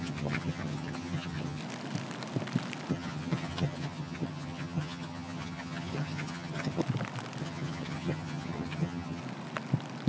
Auf dem Sand, Dresden, Germany - (437 ORTF) Drizzle rain on a windy Sunday afternoon
Recorder left in a slight drizzle, so there is plenty of peaks coming from recorder housing getting hit by raindrops.
Recorded with Sony PCM D-100.
Sachsen, Deutschland, 2 December 2018, 15:40